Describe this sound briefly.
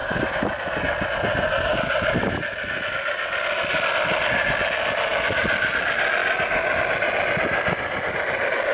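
USAT 1:29-scale Big Boy model steam locomotive and its passenger cars rolling along the garden-railway track, a steady whirring rumble of wheels and drive that grows louder as the train comes close. Wind buffets the microphone in irregular gusts.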